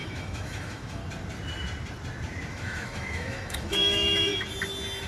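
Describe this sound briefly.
Vehicle horns honking.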